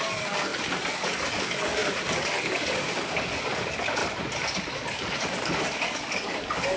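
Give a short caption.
Heavy rain with hail, pelting wet pavement and parked cars: a loud, steady hiss of countless small impacts.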